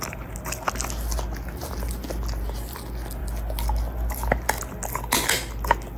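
A large dog chewing and crunching food, with irregular small crunches and two sharp, loud bites close together about five and a half seconds in.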